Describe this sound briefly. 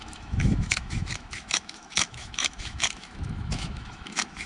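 Hand-twisted pepper grinder cracking black pepper.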